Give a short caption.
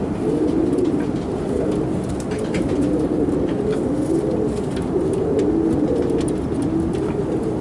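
A flock of Donek pigeons cooing continuously, many birds overlapping into a steady low warbling chorus.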